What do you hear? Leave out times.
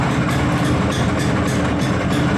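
Vespa PX two-stroke single-cylinder engine idling steadily, with a regular pulse in its hiss.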